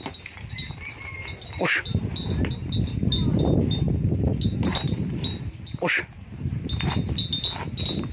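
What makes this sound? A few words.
bull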